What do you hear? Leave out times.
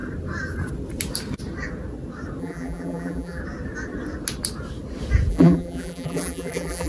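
Hands handling a vintage Coach leather handbag.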